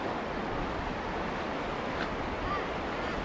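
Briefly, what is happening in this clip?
Steady rushing of a fast-flowing, flood-swollen river.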